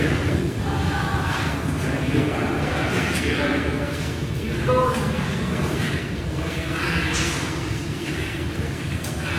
AMBPubl people walking up and down an echoey spiral staircase TK SASSMKH8020
Quite a few people walking up the 164 spiral steps of the Astoria Column as I walk down. It is quite narrow, crowded, and dizzying.
Microphones: Sennheiser MKH 8020 in SASS
Recorder: Zaxcom Maxx
ambience, crowd, echo, field-recording, people, reverb, spooky, talking, voices